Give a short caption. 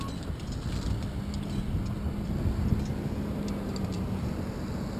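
Wind rushing over the microphone.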